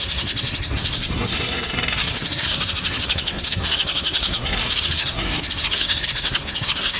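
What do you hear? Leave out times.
Eurasian tree sparrows chirping: a dense, continuous stream of short, rapid chirps.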